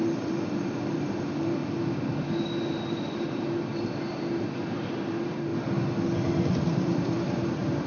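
Mobile crane engines running steadily while hoisting a precast concrete girder segment: a constant mechanical rumble with a low hum, a little louder for the last few seconds.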